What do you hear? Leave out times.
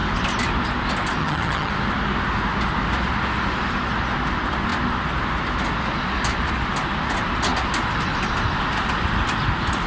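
Light rain: a steady hiss with many scattered drops ticking close by, over a low hum of city traffic.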